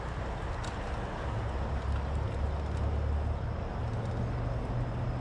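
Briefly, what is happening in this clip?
Wind buffeting the camera's microphone and tyres rolling on a paved path while a bicycle is ridden.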